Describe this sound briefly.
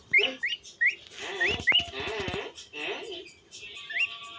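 Indian peafowl chick peeping: dozens of short, rising chirps, often two or three in quick succession, with a person's low voice sounds now and then underneath.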